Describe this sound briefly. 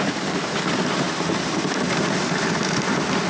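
Dog sled runners sliding over snow: a steady hiss and crackle, broken by occasional sharp clicks.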